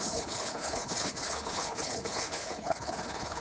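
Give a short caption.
Steel chisel back being rubbed rapidly back and forth on an MDF board charged with green polishing compound, a rhythmic scraping hiss stroke after stroke. This is the buffing stage that polishes the flattened back of the chisel to a mirror finish.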